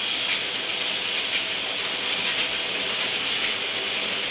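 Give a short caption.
Ryobi 3302H two-colour sheet-fed offset printing press running at full speed, a steady, even mechanical noise from its feeding and printing mechanism.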